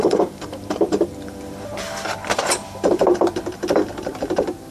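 Semi-weighted plastic keys of an Arturia KeyLab Essential 49 MIDI controller clacking and thudding as they are pressed, in about five quick runs of key presses.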